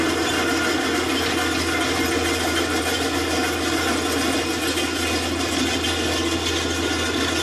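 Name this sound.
loader engine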